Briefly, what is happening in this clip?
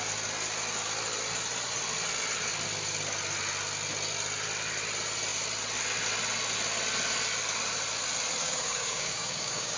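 Ford 4600 tractor's three-cylinder diesel engine running steadily under load, pulling a trolley heavily loaded with sugarcane.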